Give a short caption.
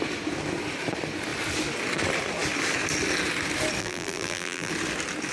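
Background noise of a large store: an indistinct, steady murmur.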